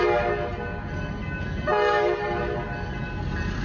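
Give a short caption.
A diesel locomotive air horn sounding eight blasts, long and short mixed, as two EMD MP15AC switcher locomotives approach a road crossing: the crossing warning signal. Under the horn runs the low rumble of the locomotives' diesel engines.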